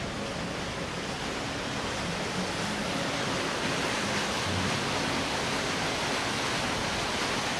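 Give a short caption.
Waterfall in full flow, swollen by heavy rain: a loud, steady rush of falling and churning water.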